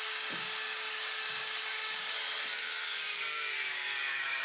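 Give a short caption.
A handheld cordless power tool cutting through sheet-metal drip edge.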